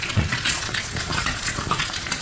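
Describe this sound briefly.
Cooking sounds: a utensil stirring and clinking against a stainless steel saucepan of instant noodles on a gas hob, with stretches of sizzling. The sound changes abruptly several times, with sharp metal clicks scattered through it.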